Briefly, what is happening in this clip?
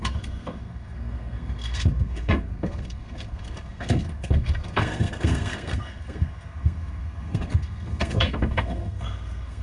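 Hand tools working on a car's underside during a power steering rack install: scattered metal clicks and clanks that come in three bunches, over a steady low hum.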